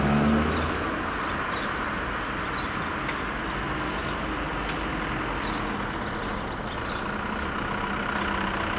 Berlin: Vermessungspunkt Maybachufer / Bürknerstraße - Klangvermessung Kreuzkölln ::: 28.04.2011 ::: 09:40
Berlin, Germany, 28 April 2011, 09:40